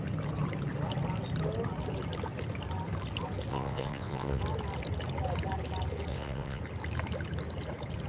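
Shallow water trickling and running steadily.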